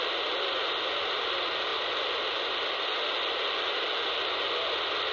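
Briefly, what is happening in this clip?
Steady static hiss from a RadioShack Pro-651 scanner's speaker, tuned to 27.635 MHz AM on the 11-metre freeband with no voice on the channel, a faint steady tone running under the hiss.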